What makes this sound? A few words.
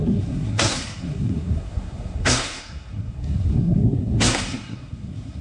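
air rifle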